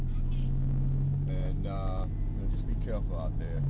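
Steady low engine and road drone inside a moving car's cabin, with a man's voice speaking briefly over it twice.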